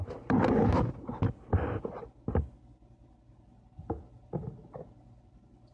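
A loud rustling burst about half a second in, then a run of separate knocks and thuds, as things are handled and set down in a kitchen.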